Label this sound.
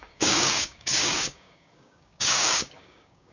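spray gun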